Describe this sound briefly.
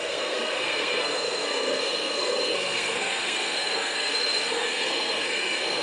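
Vacuum cleaner switched on and running steadily with a high whine, used to vacuum a cat's coat.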